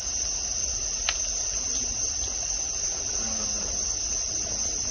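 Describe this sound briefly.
Steady high-pitched chorus of insects, with a few faint ticks and rustles.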